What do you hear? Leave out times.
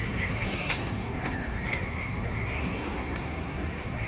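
Birds chirping and singing in short phrases over a steady low outdoor rumble, with a few sharp clicks in between.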